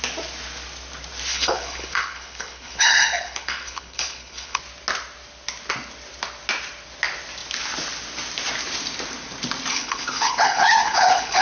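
Pumi puppies yipping and whining while they play: a short yip about two and a half seconds in, then a run of yips and whines near the end, with scattered sharp clicks in between.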